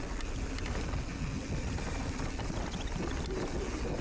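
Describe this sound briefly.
Mountain bike riding fast down a dirt trail: wind buffeting the camera microphone over the rumble of tyres on packed dirt, with scattered clicks and rattles from the bike.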